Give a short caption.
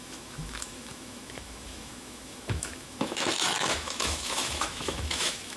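Hands opening a Panini Obsidian basketball card box and tearing open a card pack wrapper.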